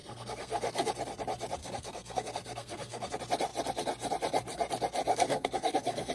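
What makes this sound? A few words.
pencil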